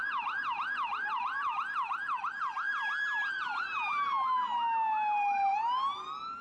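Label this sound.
police siren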